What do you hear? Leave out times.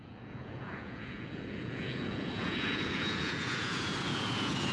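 Airplane flying past.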